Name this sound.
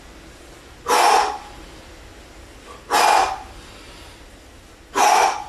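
breathing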